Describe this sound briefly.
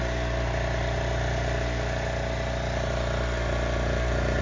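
Small two-stroke generator engine running; in the first stretch it is the failing StormCat 60338, smoking and with an uneven, pulsing beat.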